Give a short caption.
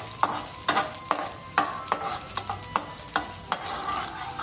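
Oil sizzling in a wok as chopped garlic and spring onion fry.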